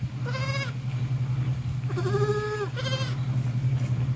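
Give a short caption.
Goat kids bleating.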